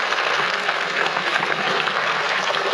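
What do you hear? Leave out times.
Shallow rocky creek running and trickling through a small cascade between boulders, a steady sound of flowing water.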